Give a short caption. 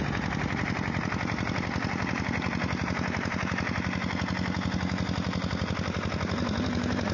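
Air compressor running steadily: a fast, even mechanical pulse at a constant level.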